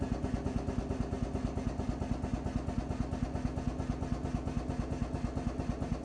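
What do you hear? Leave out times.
Powered drum tipper's lift drive running steadily with a fast, even pulse as the mast raises a clamped plastic drum.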